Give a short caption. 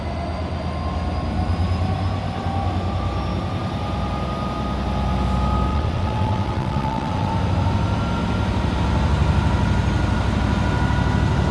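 Class 66 diesel-electric locomotive, with its two-stroke V12 engine, pulling a container freight train slowly away.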